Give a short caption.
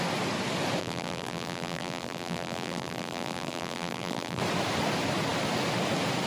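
Ariake Falls waterfall: a steady, even rush of falling water that does not change.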